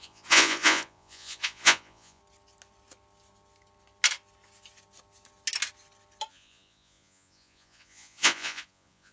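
Scattered sharp clicks and clinks of metal spring clamps and pewter castings knocking against MDF mould plates as the moulds are unclamped and opened. A faint steady hum cuts off with a click about six seconds in.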